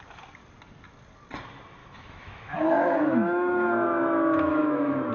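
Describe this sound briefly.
A crowd of spectators cheering with long drawn-out shouts, many voices rising and falling together. There are two bursts of cheering.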